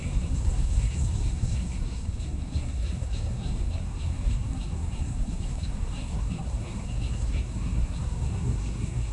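Wind buffeting the microphone in a steady low rumble, with small birds chirping repeatedly in short, high calls throughout.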